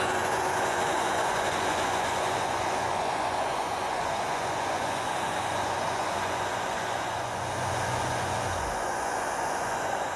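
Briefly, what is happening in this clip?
Numatic Henry Hound vacuum cleaner switched on with its electric power nozzle.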